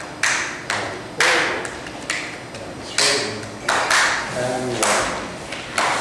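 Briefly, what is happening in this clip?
A percussion beat keeping time for a dance exercise.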